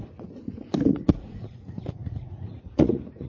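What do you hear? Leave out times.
Inline skates knocking against a wooden ledge as the skater lands on it, grinds and hops off.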